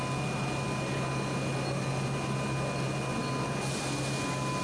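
Steady low hum and mechanical rumble on a railway station platform, with thin steady tones above it and a hiss joining about three and a half seconds in.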